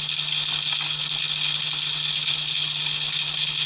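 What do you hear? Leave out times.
Underwater ambient sound: a dense, steady crackle of many tiny clicks, like the snapping of shrimp and other small sea life, over a low steady hum.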